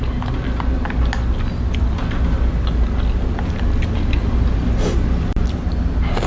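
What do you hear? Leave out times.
Close-miked eating of spicy stir-fried instant noodles.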